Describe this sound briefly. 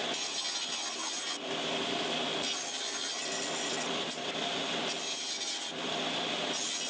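Table saw running and cutting pine boards in repeated passes, the noise swelling as each board goes through the blade.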